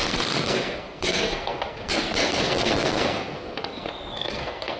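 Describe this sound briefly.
Raptor Princess, a 100-shot 25 mm compound fireworks cake, firing rapidly: launches and breaks follow close on one another, with crackling strobes.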